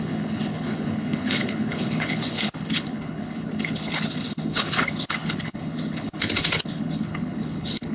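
Metal fork scraping and tapping on crusty toast as mashed avocado is spread over it, with a quick rattling scrape a little before the end as the tines are raked across the crust. A low steady hum runs underneath.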